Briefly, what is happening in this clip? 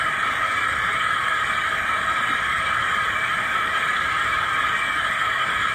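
Digitrax SDH186MT sound decoder in a KATO HO-scale DE10 model playing the diesel idle sound through its small 28 mm speaker: a steady, thin, unchanging drone with the locomotive standing still.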